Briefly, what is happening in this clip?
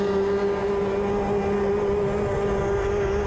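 Racing kart engine at full throttle, heard close up from the kart itself: it holds a steady high pitch for long stretches, dipping and climbing back up several times.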